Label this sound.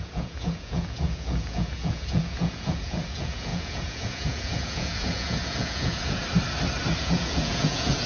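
steam locomotive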